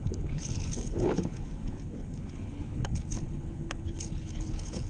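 A landing net holding a caught fish is lifted out of the water into a kayak: water patters off the net, then a few light clicks and rattles of the net and gear. A faint steady hum starts about halfway through.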